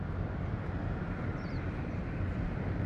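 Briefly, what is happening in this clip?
Steady low engine drone and traffic noise with no voices.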